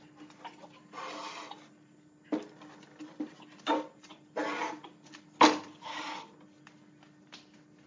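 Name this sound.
angle grinder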